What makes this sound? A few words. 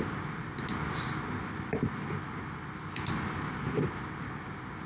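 computer mouse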